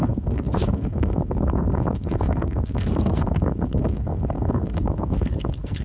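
Wind buffeting the microphone in a steady low rumble, with small splashes and sloshing of shallow water as a dog wades and noses around in it.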